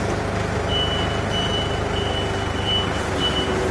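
Nissan 2-ton forklift's engine running steadily as it moves in reverse, its reverse alarm giving repeated high beeps a little under twice a second from about a second in.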